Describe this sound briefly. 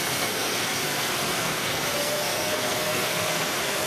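Steady machinery noise from a robotic box-palletizing line, a loud even hiss-like din with faint motor whines.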